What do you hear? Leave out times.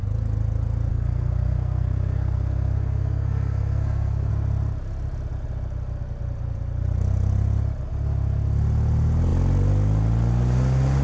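BMW R100GS's air-cooled boxer-twin engine running on the move, its pitch falling as the bike slows and rising again as it pulls away, several times over.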